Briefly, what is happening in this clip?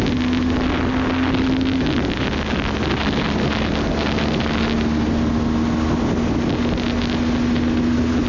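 Motorcycle engine running at a steady cruise, with wind rushing over the microphone.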